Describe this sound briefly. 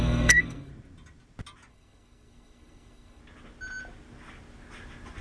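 1000-watt microwave oven running with light bulbs inside: a steady electrical hum with fan noise.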